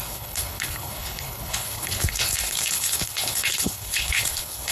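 Mustard and fenugreek seeds crackling in hot oil as a tempering: scattered sharp pops that thicken about halfway through and again near the end.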